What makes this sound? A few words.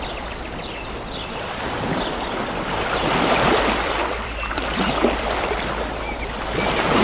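ocean waves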